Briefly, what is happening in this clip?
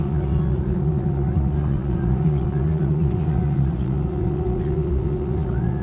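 Cabin noise of a twin-jet airliner taxiing after landing: the jet engines running at idle as a steady low rumble with a constant hum, heard from inside the cabin.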